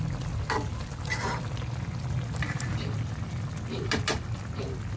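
Tuna steak simmering in sauce in a metal pan, a steady bubbling sizzle. A spatula clacks against the pan once about a second in and twice just after four seconds.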